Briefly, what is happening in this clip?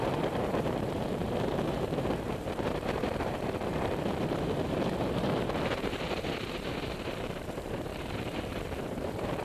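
Wind rushing over the microphone of a paraglider pilot's camera in flight, a steady noise that swells and dips a little.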